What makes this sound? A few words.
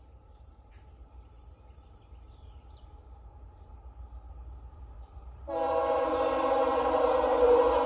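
train horn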